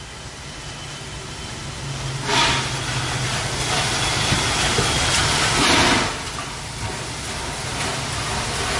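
Norfolk and Western 611, a class J 4-8-4 steam locomotive, moving slowly with its train: a steady hiss of steam over a low rumble that grows louder, with two louder puffs of steam about three and a half seconds apart.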